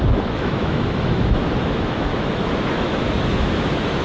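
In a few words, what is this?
ocean surf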